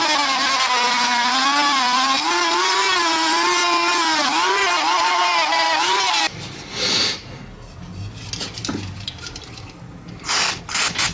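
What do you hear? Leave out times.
Small electric rotary tool polishing a knife blade at high speed with light pressure.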